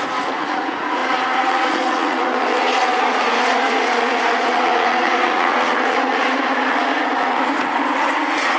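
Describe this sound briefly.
Several Legends race cars' Yamaha motorcycle engines running around a short oval, their overlapping pitches rising and falling as the cars go through the turns and straights.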